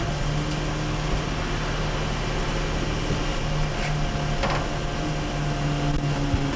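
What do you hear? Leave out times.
Garbage packer truck running with its engine held at speed while the rear control levers work the hydraulic loading and compacting mechanism.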